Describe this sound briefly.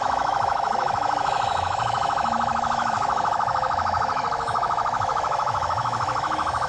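Vehicle siren sounding without a break in a fast, even warble that stays at one pitch.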